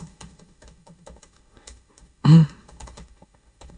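Typing on a computer keyboard: a quick, uneven run of key clicks. About two and a half seconds in, a short, loud voiced sound like a brief hum cuts in.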